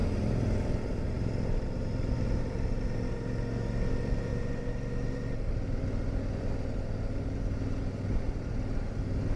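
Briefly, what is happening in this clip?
Royal Enfield Super Meteor 650's 648 cc parallel-twin engine running steadily under way, heard from the rider's seat, its note drifting gently up and down with the throttle. Other motorcycles in the group ride close by.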